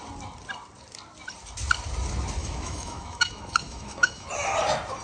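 Farmyard poultry clucking and calling: short, scattered chirps throughout, then a longer, louder call about four and a half seconds in.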